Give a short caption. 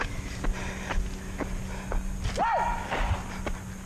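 Mountain bike running down a rough dirt trail.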